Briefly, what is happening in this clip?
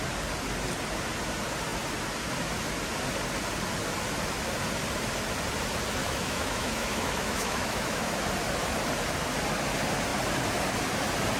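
Steady rush of falling and flowing water, a continuous hiss without breaks, growing slowly louder.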